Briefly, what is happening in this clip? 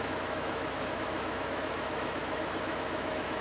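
Tractor engine running steadily.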